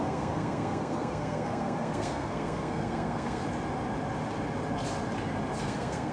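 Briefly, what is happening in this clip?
Steady running noise inside a Bangkok MRT Purple Line car, the Japanese-built electric train cruising along its elevated track, with a few light clicks scattered through it.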